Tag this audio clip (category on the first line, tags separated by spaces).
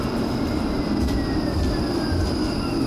Sound effects > Vehicles
stop tram